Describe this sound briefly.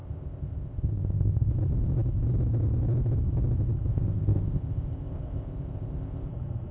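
Steady low rumble of wind and surf picked up by an outdoor shoreline webcam's microphone.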